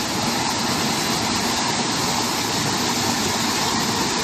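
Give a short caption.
Water rushing over small stepped weirs in a stone-lined canal, a steady rush.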